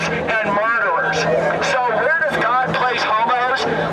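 A man's speech amplified through a handheld microphone and loudspeaker, loud and continuous, over a steady low hum.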